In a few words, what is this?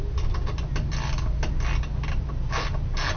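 ratchet wrench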